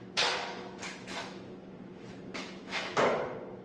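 Steel clanks and knocks as roll-cage tubing and the pins and die of a manual tube bender are set and locked in place. The loudest clank comes about half a second in, lighter knocks follow, and another cluster comes near three seconds, each with a short metallic ring.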